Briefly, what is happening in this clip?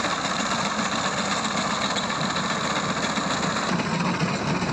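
Tractor engine running steadily under load as its front-mounted reaper cuts standing wheat.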